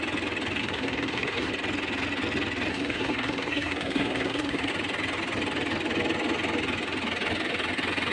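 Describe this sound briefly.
Farm tractor's diesel engine running steadily as the tractor drives along.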